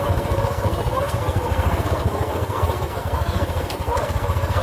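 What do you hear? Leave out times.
Motorcycle engine running steadily while the bike is ridden along a rough track.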